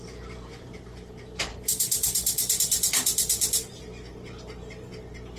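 Gas range burner igniter clicking rapidly, about ten sharp clicks a second for some two seconds, starting a couple of seconds in, with a light knock just before.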